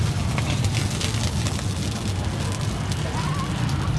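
Oil sizzling and crackling in a wok as a bánh xèo, a crisp Vietnamese rice-flour pancake, fries, with a steady patter of fine pops.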